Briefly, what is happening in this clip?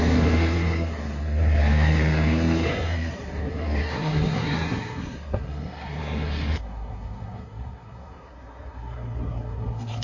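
Heavy diesel semi-truck passing close.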